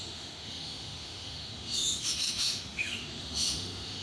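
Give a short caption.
Birds chirping and calling in short, high notes over a steady outdoor background.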